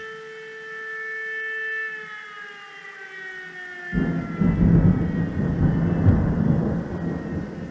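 Fire station alarm siren wailing at a steady pitch, then winding down with its pitch falling from about one and a half seconds in. About three and a half seconds in, a loud clap of thunder breaks in and rumbles on, slowly fading.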